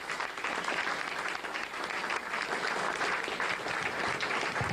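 Audience applauding: many people clapping at once, a dense steady clatter of hand claps.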